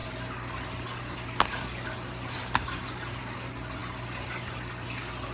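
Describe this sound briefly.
Slime being stretched and kneaded by hand, giving scattered small sticky clicks and crackles, a few louder pops among them, over a steady low hum.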